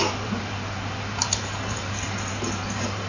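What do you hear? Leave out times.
Scattered clicks of a computer mouse and keyboard, some single and some in quick clusters, over a steady low hum.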